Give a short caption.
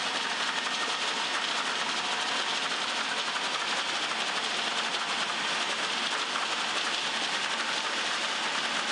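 Old three-phase electric machine with a gearbox running with a loud, steady whir, its speed adjuster being turned by hand while it runs.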